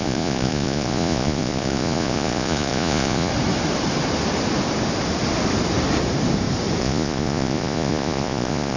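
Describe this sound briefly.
Ocean surf breaking and washing up onto a sandy beach.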